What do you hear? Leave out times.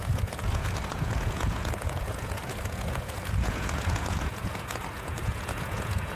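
Jet airliner on approach.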